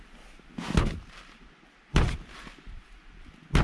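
Taps on the inside of a single-wall tent's fabric roof, which is wet with condensation: three sharp taps a second or so apart, each with a brief rustle after it.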